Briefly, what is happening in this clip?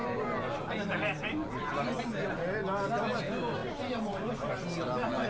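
Many men talking at once in a crowded room: overlapping chatter with no single voice standing out.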